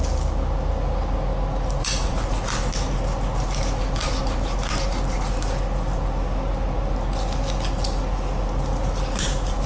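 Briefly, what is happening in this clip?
A knife cutting along a whole snapper's rib bones, giving six short sharp clicks in three pairs as the blade catches on the bones, over a steady low background hum.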